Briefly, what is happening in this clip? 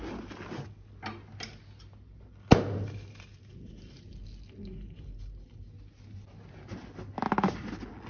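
Slime being squished and mixed by hand.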